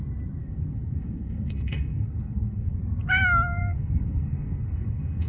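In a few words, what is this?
cat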